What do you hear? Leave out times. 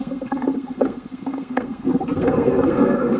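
Scuba diver breathing through a regulator underwater.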